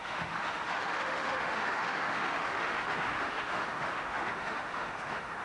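Audience applauding steadily, fading out near the end.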